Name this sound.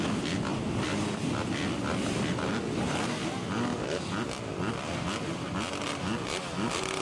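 dirt bike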